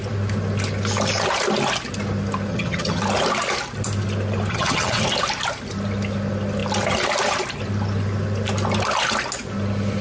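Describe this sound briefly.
Top-loading washing machine agitating its load.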